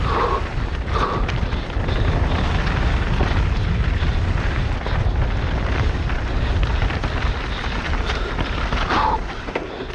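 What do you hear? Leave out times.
Wind rushing over the camera microphone on a mountain-bike downhill run, with the tyres and bike rattling over dirt and rock.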